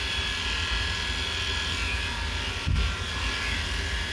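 Electric dog-grooming clippers fitted with a 7F blade running steadily, reverse-clipping a Bedlington Terrier's neck and shoulder coat. A brief low thump comes about three seconds in.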